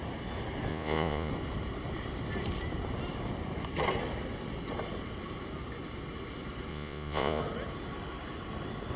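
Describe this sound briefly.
Diesel engine of a mobile crane running steadily while it lowers a heavy load, with wind on the microphone. About seven short knocks come at irregular intervals.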